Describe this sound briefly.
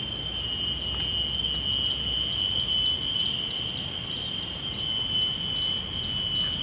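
Steady, high-pitched droning of insects.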